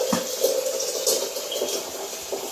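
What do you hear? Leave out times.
Hot water from a kettle being poured over cumin seeds to make jeera water.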